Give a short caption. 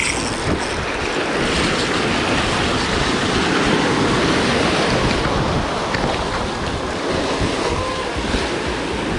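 Surf washing over the shallows with wind buffeting the microphone.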